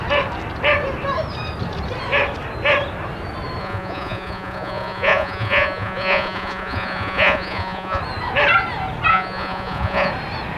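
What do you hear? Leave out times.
A dog barking over and over in short, high-pitched barks, singly and in quick pairs or triplets, at an uneven pace.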